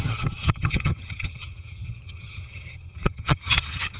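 Dirt bike engine running with a rough low rumble and wind noise on the camera microphone, broken by a cluster of sharp knocks and clicks about half a second in and a series of louder knocks in the last second, as the camera is jostled near the ground.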